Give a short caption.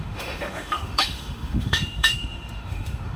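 Steel core-barrel parts clinking and knocking as they are handled.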